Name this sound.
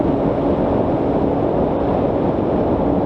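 RC airplane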